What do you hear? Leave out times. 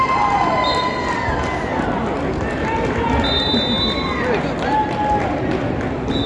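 Spectators' chatter and shouting in a large gymnasium during a wrestling match, many voices at once, with a few sharp thuds.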